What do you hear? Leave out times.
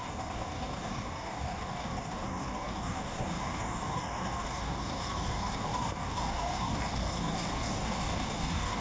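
A vehicle engine running steadily, slowly getting louder.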